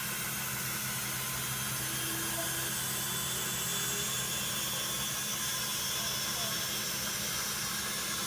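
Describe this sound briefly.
Rockwell vertical band saw resawing a wide board in half, a steady rush of cutting over the machine's hum.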